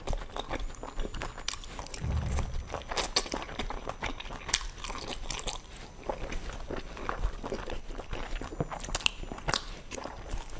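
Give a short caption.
Close-up mouth sounds of chewing boiled dumplings, wet and smacking.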